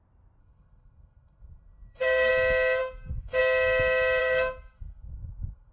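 Denali SoundBomb Split dual-tone electric air horn giving two loud steady blasts, a short one about one and a half seconds in and a longer one about a second later, its two tones sounding together.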